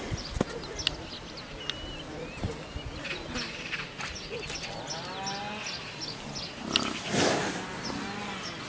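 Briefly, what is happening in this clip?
Greek water buffalo grazing close up, cropping grass with short tearing clicks.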